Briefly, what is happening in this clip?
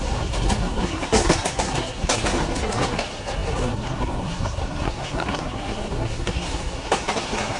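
Pakistan Express passenger coach in motion, heard from its open doorway: a loud, steady running rumble of wheels on track and rattling coachwork.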